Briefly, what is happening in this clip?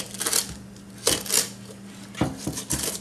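Fillet knife cutting and scraping through a sheepshead's scaly skin and flesh on a wooden cutting board: several short, sharp crunching strokes.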